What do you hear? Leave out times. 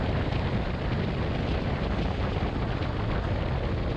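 Steady, loud wind noise buffeting the microphone of a motorcycle-mounted camera at highway speed, with engine and road rumble underneath.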